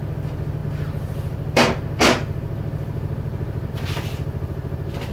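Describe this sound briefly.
Picture-frame parts (glass, mat and backing) being handled on a wooden table.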